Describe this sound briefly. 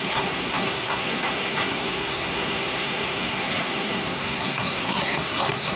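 Chef's knife chopping shallots on a wooden cutting board.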